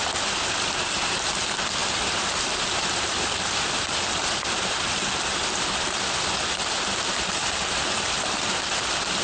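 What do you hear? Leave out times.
Steady rain falling.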